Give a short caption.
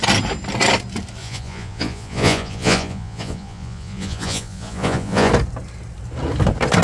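Irregular knocks, clatter and rustling as tools and parts are moved about while rummaging through the plastic bins and metal shelving of a service van, over a low steady hum.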